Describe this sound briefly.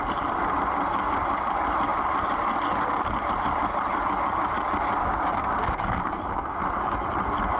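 LEGO train rolling on plastic track, heard from a camera riding inside the passenger car: a steady rattling rumble of wheels and running gear, with a faint whine that rises and falls in pitch now and then.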